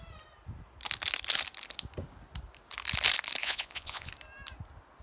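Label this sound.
plastic bag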